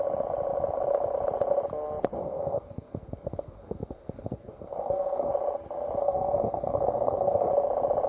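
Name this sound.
underwater microphone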